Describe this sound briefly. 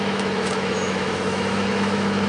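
Valtra road-rail tractor running a flail mulcher head on a hydraulic side-arm, chopping through brush and undergrowth. A steady machine hum sits under continuous crackling and splintering of shredded stems.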